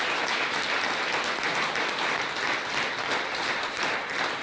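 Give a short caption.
Audience applauding.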